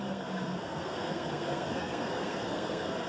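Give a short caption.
Inside a Valley Metro light-rail car under way: a steady rolling rumble, with a motor whine that rises in pitch as the train gathers speed, holds.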